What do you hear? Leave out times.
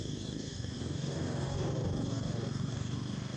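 A motor vehicle passing.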